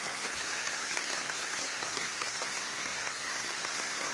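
Steady rain falling, a dense even hiss full of small drop ticks.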